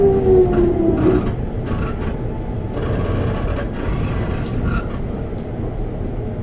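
JR 373-series electric train heard from inside its motor car: the traction motors and inverter whine, falling steadily in pitch as the train slows, and the whine dies away about a second in. After that comes steady wheel-on-rail rumble with a few clacks.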